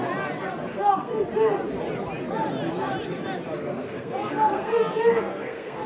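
Overlapping chatter of many voices, people talking and calling over one another with no single voice clear. The sound drops out for an instant right at the start.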